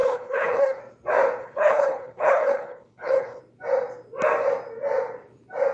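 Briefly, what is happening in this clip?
Dogs barking in a chorus.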